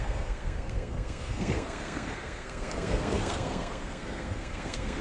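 Surf washing on a beach, with steady wind buffeting the phone's microphone.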